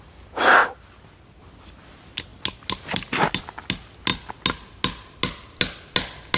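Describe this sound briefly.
Metal maple-sap spile being driven into the tap hole in a sugar maple's trunk with a knife.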